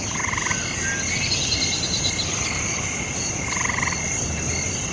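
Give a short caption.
Night chorus of frogs croaking over a steady high insect drone.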